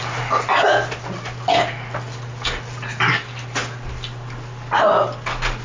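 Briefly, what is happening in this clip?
People coughing and gasping from the burn of a Trinidad Scorpion pepper gumball, with ice clinking in a glass of water.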